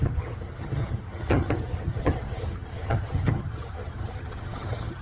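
Microfibre cleaning cloth rubbing and wiping over a microwave's inside surfaces, with several light knocks, the loudest about three and a half seconds in.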